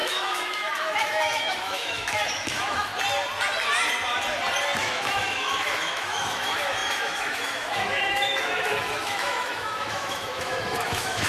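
Indoor youth football game in a sports hall: the ball being kicked and bouncing on the wooden floor and boards, with many voices of spectators and players calling and shouting over one another throughout.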